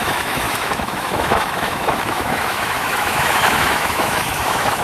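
Wind rushing over the microphone of a moving motor scooter, with the scooter's engine and road traffic running underneath. A brief thump about one and a half seconds in.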